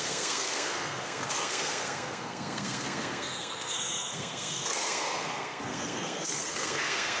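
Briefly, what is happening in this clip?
A squash rally: the ball is struck by rackets and thuds off the walls and glass in a run of sharp hits, with footwork on the wooden floor. Voices chatter throughout in a large, echoing hall.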